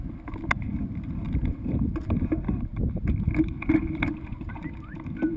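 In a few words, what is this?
boat engine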